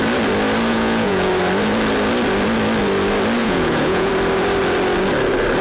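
Dirt bike engine running under way on a trail, its pitch dipping and rising again every second or so as the throttle is worked, then holding steadier near the end.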